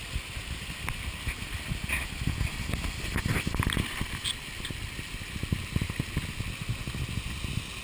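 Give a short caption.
Creek water splashing over sandstone from small waterfalls and cascades, a steady rush. Sharp knocks cut through it.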